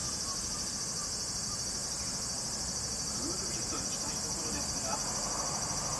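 A chorus of cicadas shrilling: a dense, steady, high-pitched drone.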